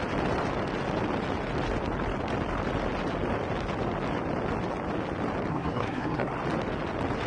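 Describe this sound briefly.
Steady wind noise buffeting the microphone of a bike-mounted camera on a road bicycle travelling at about 40 km/h.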